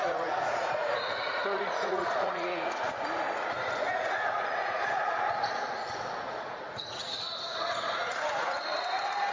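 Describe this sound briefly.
A basketball bouncing on a hardwood gym floor during play, under continuous overlapping voices from players and onlookers, all echoing in a large gym.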